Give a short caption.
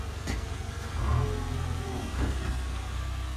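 Two sharp knocks from inside a JCB 3DX backhoe loader's cab.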